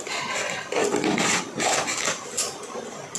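A few short, irregular clicks and rustles, the loudest a little under one and a half seconds in.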